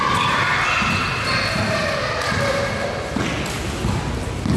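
A basketball bouncing a few times on an indoor court floor, with short squeaks of sneakers on the court.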